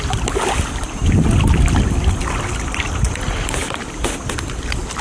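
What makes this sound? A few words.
water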